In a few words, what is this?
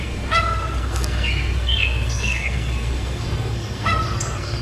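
goose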